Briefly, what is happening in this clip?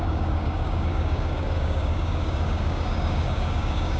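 Heavy diesel semi-truck engines idling steadily with a deep rumble.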